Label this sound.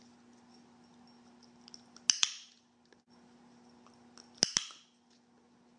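clicker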